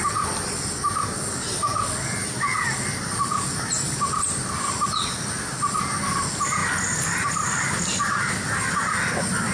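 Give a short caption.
Outdoor bird and insect chorus.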